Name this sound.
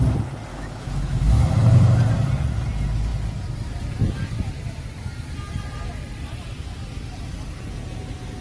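car engine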